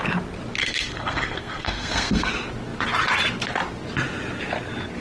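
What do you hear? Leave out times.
Utility knife dragged through a thin cork sheet along a steel ruler on a cutting mat: a run of short, irregular scraping strokes and clicks.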